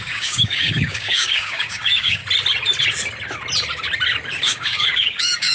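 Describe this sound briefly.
A large flock of budgerigars chattering and chirping together, a dense, unbroken mass of overlapping high, short calls.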